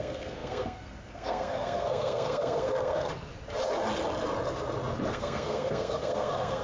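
Painting knife scraping and spreading thick acrylic paint across a canvas in two long strokes with a short pause between.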